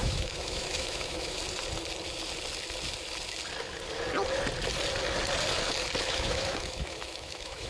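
Mountain bike rolling along a dirt and gravel trail: a steady rushing noise from the tyres on the ground and air moving past, with small ticks and knocks from the bike.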